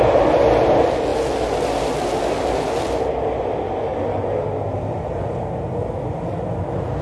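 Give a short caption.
A full field of dirt late model race cars running together at racing speed, many V8 engines blending into one dense, continuous sound.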